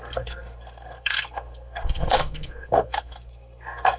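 Scattered clicks, knocks and short rustles of kitchen containers and food packaging being handled, with a louder knock about two seconds in.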